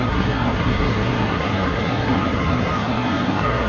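A machine running steadily: an even rushing noise with a low hum and a higher whine held level throughout.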